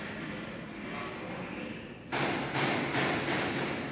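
Horizontal flow-wrap packing machine running with a steady mechanical clatter. About two seconds in it gets louder and pulses rhythmically, roughly two to three times a second.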